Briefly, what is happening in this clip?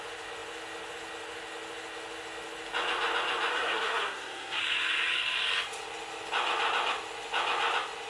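Radio-controlled Tiger I model tank driving: its electric track motors and gearboxes whir in repeated bursts as it moves and stops, over a steady simulated engine rumble from its built-in speaker.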